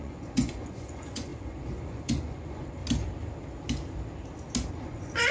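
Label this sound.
toddler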